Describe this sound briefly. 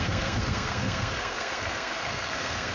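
Shallow mountain stream running over sand and pebbles: a steady rushing of water.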